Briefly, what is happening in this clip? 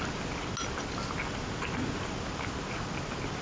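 Close-up chewing and biting of a mouthful of ginger-fried pork and rice, soft wet clicks and light crunches. A few sharp isolated clicks come first.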